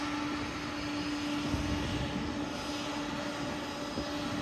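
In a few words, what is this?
jet engine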